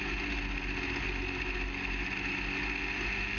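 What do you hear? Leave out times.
Half-scale dirt late model race car's small kart engine running hard under race load.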